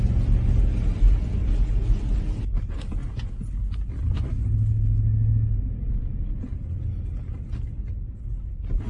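Car interior while driving slowly on a wet road: a steady low engine and road rumble with tyre noise. The tyre noise fades after about three seconds as the car slows in the parking lot, and a few faint clicks come in the later part.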